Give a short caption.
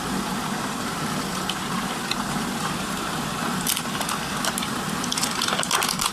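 Steady rush and hum of the machine-driven water whirlpool.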